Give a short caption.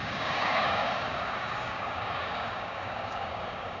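F-16 fighter's single jet engine in afterburner on its takeoff roll and lift-off.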